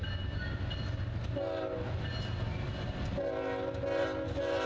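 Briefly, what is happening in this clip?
Diesel freight locomotive sounding its multi-tone air horn for a grade crossing.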